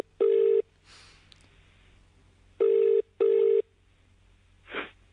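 Telephone ringing tone heard down the line as an outgoing call rings: two double rings ("brr-brr") about three seconds apart, a steady low tone cut off in the treble like a phone line. A brief faint noise follows about five seconds in.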